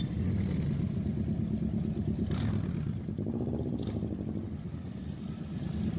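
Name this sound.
motorcycle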